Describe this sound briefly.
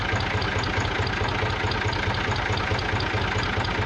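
Steady engine idle with a fast, even chugging pulse, like a tractor engine, running unchanged.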